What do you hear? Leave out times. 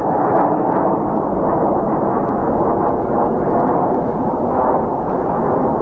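Six Kawasaki T-4 jet trainers flying overhead in formation: a loud, steady rush of jet engine noise.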